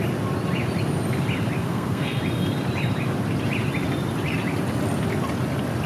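Steady street noise from dense motorbike traffic, with a short high chirp repeating about every half second to second.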